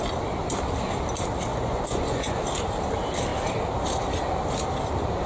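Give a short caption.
Steel garden fork being worked through clay soil mixed with spent compost.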